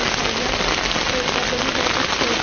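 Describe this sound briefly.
Heavy rain falling on a wet concrete roof terrace: a steady, dense hiss of drops splashing on the floor.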